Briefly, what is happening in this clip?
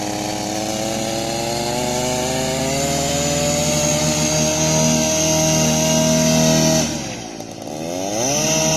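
Paramotor engine and propeller running on the ground.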